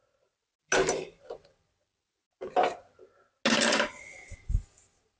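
Small engine parts handled and set down by hand, making three short bursts of clinking and clattering about one, three and four seconds in, the last the loudest and longest, followed by a brief dull thump.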